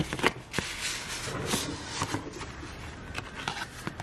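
A stiff paper envelope being opened and a thick card slid out: crisp paper rustles and small ticks, several close together in the first two seconds and a few more later.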